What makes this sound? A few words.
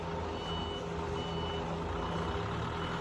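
forklift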